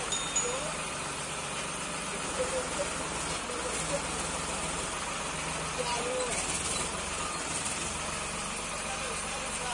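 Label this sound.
tractor engine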